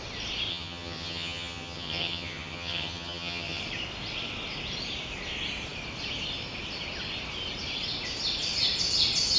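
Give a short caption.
Woodland dawn chorus of many songbirds singing over one another.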